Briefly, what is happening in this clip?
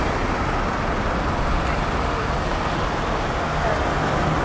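Road traffic on a town high street: cars and a van driving past, a steady rumble of engines and tyres that swells and fades as each vehicle goes by.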